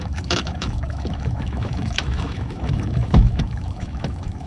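Low rumble of wind and water around a small boat, with a few sharp clicks and knocks on the boat. The loudest is a dull thump about three and a half seconds in.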